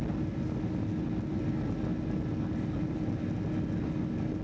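Boeing 737-800's CFM56-7B jet engines at takeoff thrust heard from inside the cabin during the takeoff roll: a loud, steady rumble with a held low hum.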